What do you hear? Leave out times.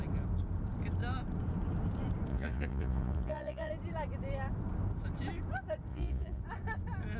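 Road and engine noise inside a moving car's cabin.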